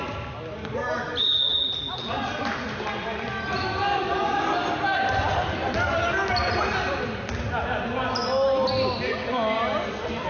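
Handball bouncing on a hardwood gym floor during play, with indistinct players' and spectators' voices echoing in the gymnasium. A short high squeak or whistle sounds about a second in.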